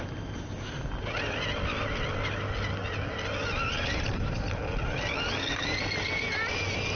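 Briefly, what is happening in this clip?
Tamiya CR-01 RC rock crawler driving: its small electric motor and gearbox whine over a rough crunch from the tyres.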